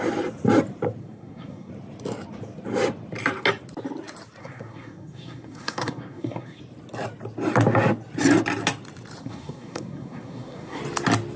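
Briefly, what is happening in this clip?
Handling sounds of solid pine blocks and a steel ruler on a wooden tabletop: irregular knocks as blocks are set down and moved, with scrapes and rubs of the ruler and pen sliding across the wood.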